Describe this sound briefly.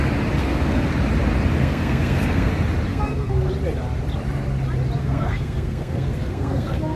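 Busy city street sound: car traffic running past with people talking.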